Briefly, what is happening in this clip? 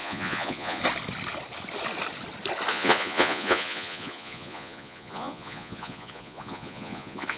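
Doberman splashing hard as it paddles through sea water.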